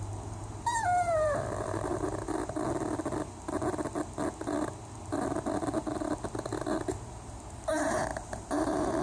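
Whippet vocalising with her mouth closed: a short falling whine, then rough, rumbling moans broken by short pauses, which settle into one steady moan from about eight and a half seconds in.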